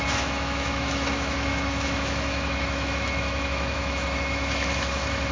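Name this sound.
garbage truck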